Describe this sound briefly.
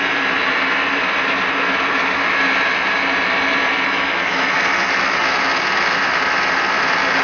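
Steady mechanical drone with level hum tones and a hiss, unbroken throughout.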